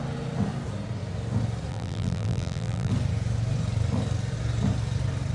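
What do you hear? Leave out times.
Snow blower running steadily with a low hum.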